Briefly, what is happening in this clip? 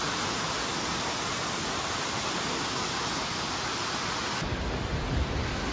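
Steady rushing water, a dense even hiss.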